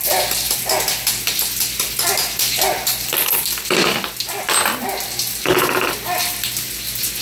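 Ice pick chipping a chunk of clear ice: a run of short sharp clicks and cracks, with a couple of louder sudden sounds about four seconds in and a short burst just before six seconds.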